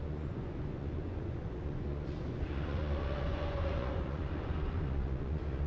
sound of the bridge on the +15 walkway Calgary
Alberta, Canada